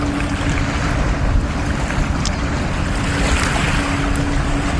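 Wind buffeting the microphone over surf washing on the shore, a steady rough noise heaviest in the low end. A faint steady hum comes and goes underneath.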